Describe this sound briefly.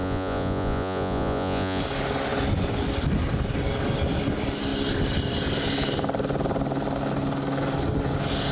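Helicopter hovering overhead with a steel mast slung beneath it on a long line, its rotor and engine running steadily and loudly while the load is guided down.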